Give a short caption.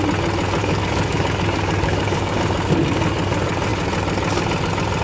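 Farm tractor's diesel engine running steadily, a continuous low even throb.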